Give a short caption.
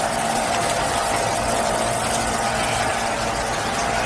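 A steady, faint mechanical hum with two held tones, one high and one low, over an even background hiss.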